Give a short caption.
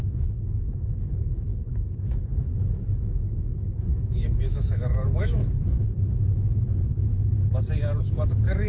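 Steady low rumble of a car driving on a rough road, heard from inside the cabin.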